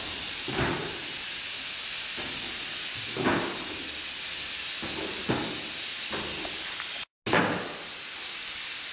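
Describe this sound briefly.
Steady hiss of bottling-line machinery.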